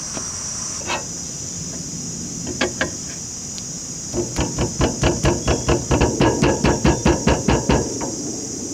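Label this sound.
knife chopping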